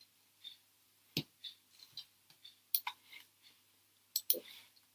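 A few computer mouse clicks in a near-silent room: scattered faint ticks, with sharper clicks about one and a half seconds in, about three seconds in and a close pair near the end.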